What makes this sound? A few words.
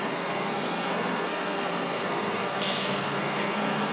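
hawk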